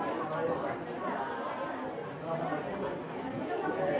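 Indistinct chatter of several people talking at once in a room.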